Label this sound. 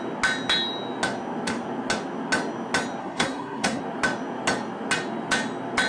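hammer on anvil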